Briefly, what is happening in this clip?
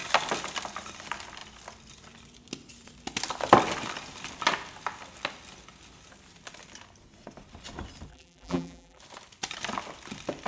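Soft reformed gym chalk blocks being squeezed and crushed by hand into powder.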